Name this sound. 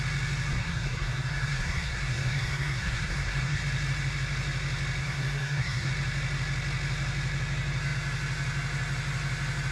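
diesel engine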